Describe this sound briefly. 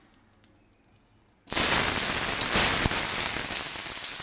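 Hot oil in a kadai with a few faint pops.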